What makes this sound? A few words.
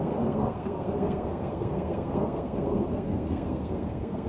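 thunderstorm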